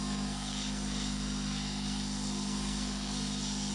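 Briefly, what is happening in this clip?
Hot-air rework gun running with a steady fan hum and a low buzz, blowing hot air onto a circuit board's solder joints to melt them.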